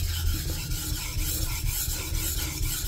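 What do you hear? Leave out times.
Santoku blade with an Aogami 1 steel core stroked back and forth on a wet 2000-grit Sakura water stone: a steady, rhythmic scraping hiss of steel on a fine finishing stone.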